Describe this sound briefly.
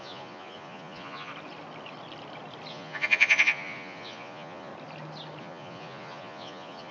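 Frog croaking.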